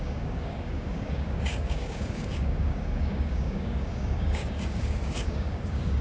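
Hand nail file rasping across a gel nail extension in short strokes, in two bursts about one and a half and four and a half seconds in, over a low steady rumble.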